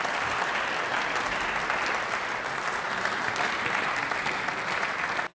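Members of parliament applauding in a large chamber, a steady clatter of many hands clapping that cuts off abruptly near the end.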